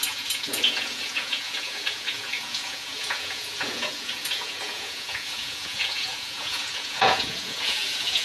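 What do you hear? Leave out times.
Chopped onion and tomato shallow-frying in a nonstick kadhai with a faint, steady sizzle, stirred and scraped with metal utensils.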